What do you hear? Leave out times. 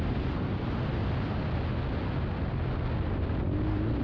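Motocross bike engine heard from on the bike, revving up and down as the rider works the throttle.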